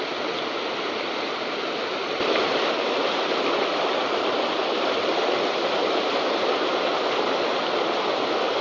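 River water rushing over a low weir and between concrete tetrapod blocks: a steady white-water rush that grows a little louder about two and a half seconds in.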